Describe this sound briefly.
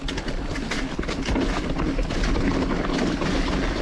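Mountain bike descending a rough trail through dry fallen leaves: tyres rolling and crunching over leaves, rock and roots, with a constant stream of rattles and knocks from the bike over a steady low hum.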